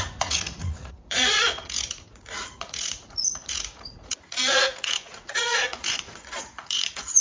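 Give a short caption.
A ratchet clicking on a spark plug socket as a spark plug is turned in its well on the engine head, in several short, irregular spells.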